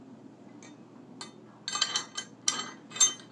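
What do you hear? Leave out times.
Clinking and rattling of metal lifting gear: a steel carabiner, loading pin and rolling grip handle knocking together over iron weight plates. Clusters of light clinks.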